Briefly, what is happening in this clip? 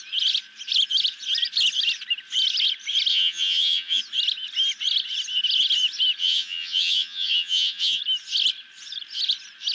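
Ospreys on the nest calling.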